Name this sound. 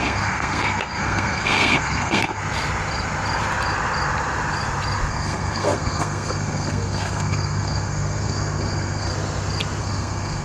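cricket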